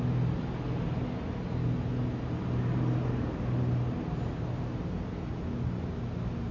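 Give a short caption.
A low, steady droning hum, its pitch fixed and its strength swelling and fading gently.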